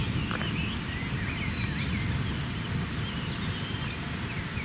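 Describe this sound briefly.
Wild birds chirping and calling in many short high notes scattered throughout, over a steady low outdoor background.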